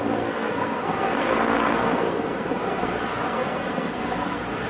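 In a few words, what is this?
helicopter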